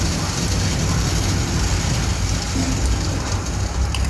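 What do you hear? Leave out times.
Steamer pot boiling over a wood fire.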